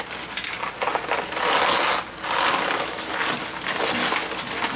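Rustling and crinkling of PVC clothing layered over a sauna suit as hands work at a sleeve cuff, in uneven swishes with a few small clicks.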